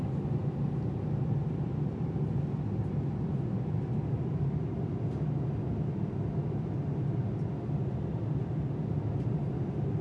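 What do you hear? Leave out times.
Steady cabin noise inside a Boeing 787-9 airliner: an even rumble of engines and airflow, heaviest in the low range, unchanging throughout.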